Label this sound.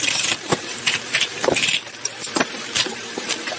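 clicks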